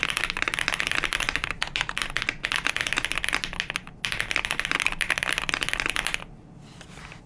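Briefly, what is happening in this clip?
Fast typing on a Zoom65 mechanical keyboard with factory-lubed JWK linear switches, a PC plate, doubleshot PBT keycaps and full case foam, in its stock build: rapid, dense key clicks.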